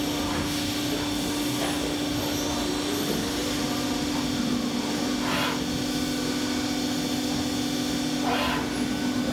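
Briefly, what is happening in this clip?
Haas ST10Y CNC lathe cutting an aluminum nut: a steady machine hum with a few short scrapes of the tool on the part.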